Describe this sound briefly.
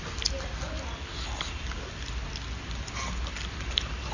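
A pug crunching and chewing biscuit.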